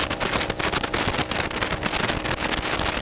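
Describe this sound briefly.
Motorcycle engine running steadily at highway cruising speed, largely buried under heavy wind buffeting on the microphone.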